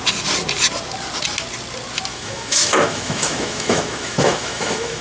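Scattered light clicks and taps, with a louder knock about three seconds in.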